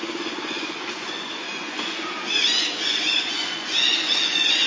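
Small engine idling with a steady, rapid pulse. From about halfway through, birds chirp over it.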